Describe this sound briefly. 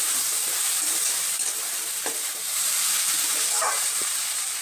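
Chopped snake gourd sizzling in oil in a metal karai while a metal spatula stirs and scrapes it.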